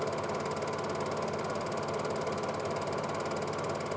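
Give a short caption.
Cine film projector running: a steady, fast mechanical clatter of the shutter and film-advance claw that does not change.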